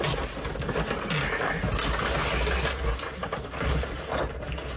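Rustling, scraping and light knocks of toy packaging being pried open by hand, the box being eased open without tearing it.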